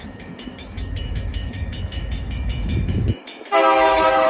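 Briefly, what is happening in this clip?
Railroad crossing bell dinging steadily as a diesel freight locomotive approaches and sounds its multi-note air horn in the grade-crossing pattern.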